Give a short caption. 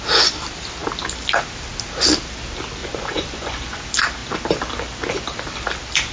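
Close-miked eating: ramen noodles and tteokbokki slurped in several drawn-out sucks, between them wet chewing and biting with occasional crunches.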